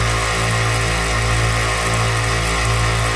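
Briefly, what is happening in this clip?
Oil-free direct-drive twin-motor air compressor running steadily while it pumps up its tank.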